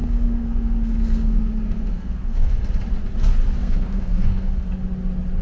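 London bus heard from inside while moving: a steady low rumble of engine and road, with a humming drive tone that drops and then climbs a little in pitch.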